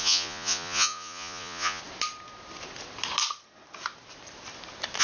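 Manual PEX press tool clicking and snapping as its handles are worked to press a Viega fitting onto PEX pipe: a string of sharp clicks at irregular intervals, the loudest about two and three seconds in, some followed by a faint brief ring.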